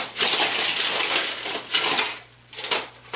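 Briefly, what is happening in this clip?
Heavy Wesco leather boots stomping on and crushing an old 1980s word processor on a concrete floor: plastic casing cracking and crunching, with loose metal and plastic parts rattling and clattering in quick irregular bursts.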